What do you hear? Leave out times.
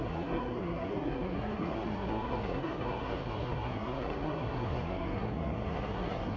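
410 sprint car's methanol V8, heard from the cockpit at racing speed.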